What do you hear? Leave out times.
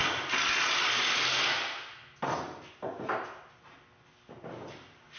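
Cordless impact driver sinking wood screws down through a plywood bench top into the 2x4 frame.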